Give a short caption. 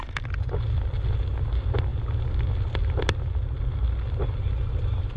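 A car driving on a gravel road, heard from inside: a steady low rumble of engine and tyres, with about ten scattered sharp ticks and clicks.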